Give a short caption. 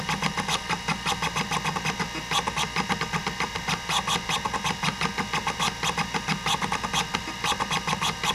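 Hitachi DK505-2 26 MB stepper-motor hard drive seeking during a random-access benchmark: the head stepper chatters in rapid, irregular clicks.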